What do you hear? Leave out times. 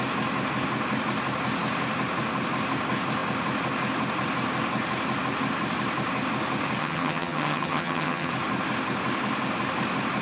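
Semi tractor's diesel engine idling steadily.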